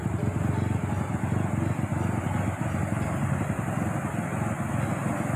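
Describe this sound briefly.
Swollen, muddy river in flood after heavy rain, rushing hard over a weir with a loud, steady, deep rush of water.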